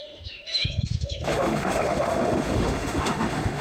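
Birds chirping and a dove cooing in a quiet outdoor setting, cut off abruptly about one and a half seconds in by a steady, louder outdoor noise with a low rumble, like a busy street.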